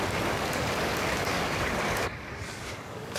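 Steady rain-like hiss of outdoor background ambience that drops away suddenly about two seconds in, leaving quieter indoor room tone with a faint knock near the end.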